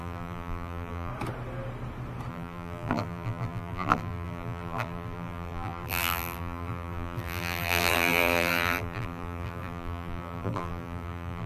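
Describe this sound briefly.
Hand tools clicking and knocking on a car battery as the negative terminal clamp is fitted and tightened. There are scattered sharp clicks.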